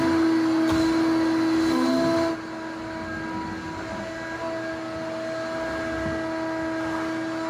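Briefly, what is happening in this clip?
Long-handled floor scraper scraping a particle-board subfloor in quick strokes, clearing lumps and leftover staples.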